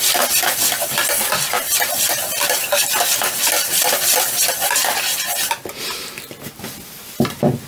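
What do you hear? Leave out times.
Balloon whisk beating eggs, water and oil in a mixing bowl.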